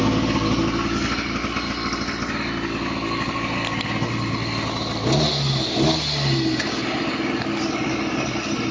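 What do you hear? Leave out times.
Small two-stroke engine of an Eton Viper Jr 40cc ATV being pull-started. Two short pulls on the recoil starter.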